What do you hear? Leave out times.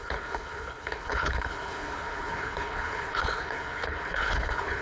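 Mountain bike riding downhill on a forest trail: tyres rolling over dry leaves and dirt with a steady rushing noise, the bike rattling and clicking over bumps.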